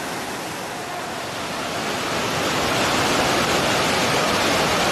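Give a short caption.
Waterfall's rushing water, a steady dense roar.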